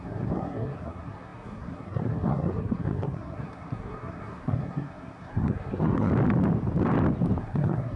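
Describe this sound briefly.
Wind buffeting a camcorder microphone outdoors.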